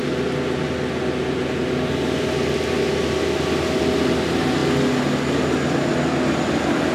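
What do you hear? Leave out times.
Diesel engines of a Fendt tractor hauling a silage trailer and a forage harvester running steadily under load during the maize silage harvest.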